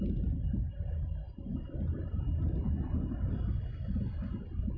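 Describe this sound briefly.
Car driving, heard from inside the cabin: a steady low rumble of engine and road noise.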